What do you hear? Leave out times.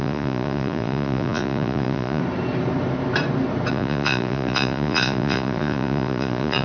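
Gourd strips cooking in a wok: a couple of spatula clicks against the pan.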